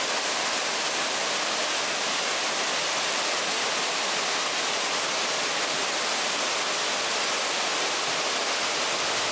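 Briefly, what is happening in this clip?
Small waterfall plunging into a rock pool: a steady, unbroken rush of falling water, bright and hissy with little low rumble.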